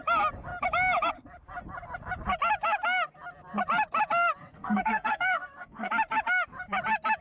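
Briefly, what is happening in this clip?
Snow goose calls.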